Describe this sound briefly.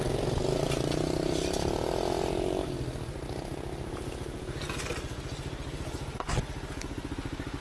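Aveta Ranger Max Explorer motorcycle being ridden.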